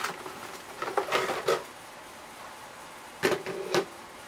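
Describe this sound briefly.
A cardboard toy box being cut open and unpacked by hand: irregular rustles, scrapes and knocks of cardboard and packaging, with short quiet gaps between.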